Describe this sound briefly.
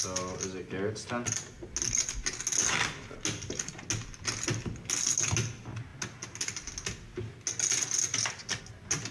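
Poker chips clicking and clacking in quick, irregular runs as players stack, shuffle and push them across the table.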